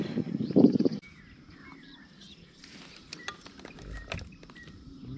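A loud animal call in quick repeated pulses that cuts off abruptly about half a second in, followed by faint bird chirps over quiet open-country ambience.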